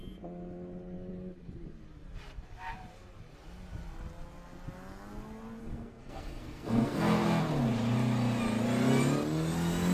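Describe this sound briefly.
Rally cars at speed on a sprint course, their engine notes climbing and dropping with each gear change.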